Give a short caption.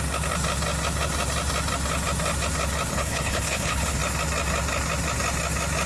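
Heavy diesel engines idling steadily, a loud low hum that barely changes, from a farm tractor and a semi truck parked at a corn harvest.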